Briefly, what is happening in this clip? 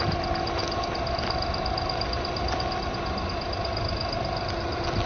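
Honda Acty kei truck's small three-cylinder engine idling steadily, with a few light clicks of footsteps on gravel.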